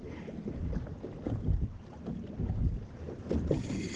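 Wind buffeting the microphone over water slapping the hull of a small fishing boat, with scattered knocks. Near the end a spinning reel gives a short high-pitched whir as the angler works a hooked fish.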